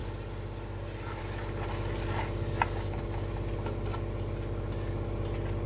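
Fried onion and chili masala sizzling in a pot as a little water is added, with a spatula stirring and tapping against the pot. A steady low hum runs underneath.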